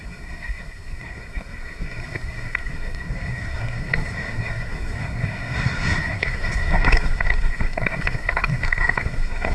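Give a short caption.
Mountain bike rattling and knocking over a rocky trail: tyres rolling on loose stones, with many short clicks and knocks from the bike over a steady low rumble.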